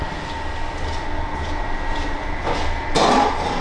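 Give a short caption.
Steady low workshop hum.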